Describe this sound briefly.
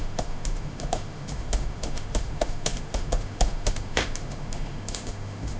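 Typing on a computer keyboard: quick, irregular key clicks in uneven runs, over a steady low hum.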